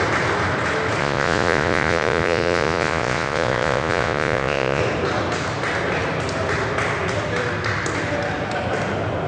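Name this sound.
gong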